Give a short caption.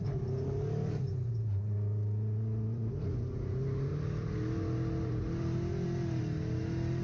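Nissan S13's turbocharged SR20DET four-cylinder heard from inside the cabin, revved hard through a drift run, its pitch climbing and dropping again and again.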